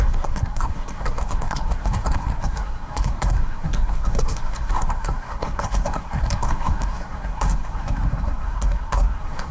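Typing on a computer keyboard: a steady run of quick, irregular key clicks, with a few louder strokes standing out.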